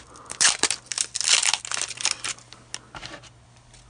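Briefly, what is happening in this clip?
Pokémon booster pack's foil wrapper being torn open and crinkled.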